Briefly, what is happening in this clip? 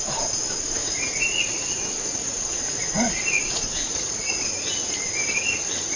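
Steady high-pitched drone of insects in tropical forest.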